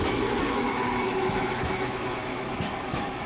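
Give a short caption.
A Nagasaki Electric Tramway streetcar running by on the track.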